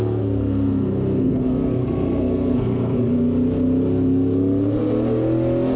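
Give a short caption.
Late model stock car's V8 engine, heard from inside the cockpit at speed on the track.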